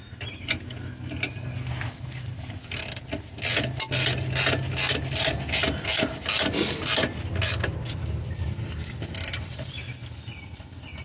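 Hand ratchet wrench clicking in a run of strokes, about two a second, as it is swung back and forth on a bolt of the engine torque mount.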